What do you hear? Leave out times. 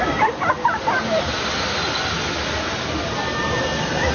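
Busy amusement-park noise around a drop-tower ride.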